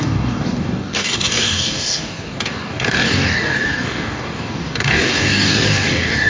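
Scooty Pep scooter engine and its exposed belt drive spun up in short bursts, about four times, each burst about a second long; after the last one a whine falls in pitch as the drive winds down.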